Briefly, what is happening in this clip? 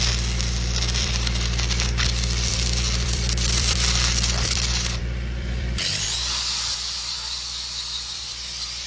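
Stick-welding arc on a 1/8-inch 6010 cellulose rod crackling steadily over a low steady hum, laying a fill pass into gaps in a steel joint.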